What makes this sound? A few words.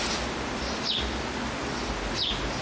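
chirps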